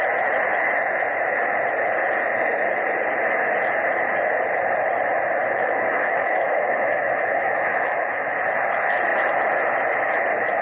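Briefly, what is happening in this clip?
Several Panavia Tornado jets' RB199 engines running on the ground, heard from a distance as a loud, steady rushing noise while the jets hold before take-off.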